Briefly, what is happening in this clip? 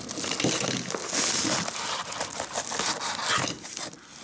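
Cardboard mailer, bubble wrap and paper packaging crinkling and rustling as it is handled and pulled open, with scattered sharp clicks and clinks as plastic-encapsulated silver coins are set down on a table.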